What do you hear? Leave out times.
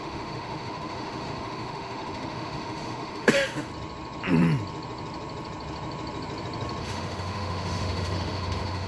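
Hydraulic pump of a concrete compression testing machine running steadily with a constant whine as it loads a concrete test cube, the load still rising short of failure.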